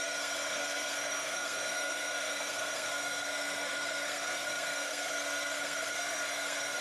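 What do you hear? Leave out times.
Handheld embossing heat tool blowing hot air, its fan motor running with a steady whine, to melt gold embossing powder on stamped cardstock.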